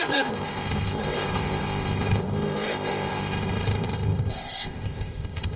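Vehicle horns honking over the steady noise of road traffic: a horn blast at the very start, another about four and a half seconds in, and a quick run of short toots near the end.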